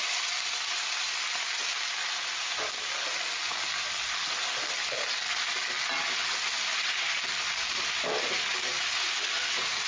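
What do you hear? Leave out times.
Fresh squid with green chillies and shallots sizzling in hot oil in a metal wok, stirred with a spatula that scrapes and knocks against the pan.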